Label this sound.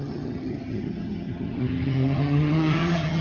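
race car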